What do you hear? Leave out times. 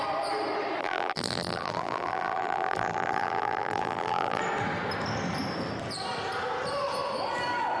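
Live basketball game sound in an echoing gym: many voices from players and spectators calling and shouting over one another, with a basketball dribbling on the hardwood floor.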